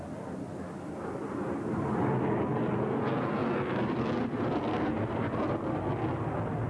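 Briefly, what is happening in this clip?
Jet noise from the British Aerospace EAP fighter's two Rolls-Royce RB199 engines as the aircraft climbs and manoeuvres in flight. It is loud and steady.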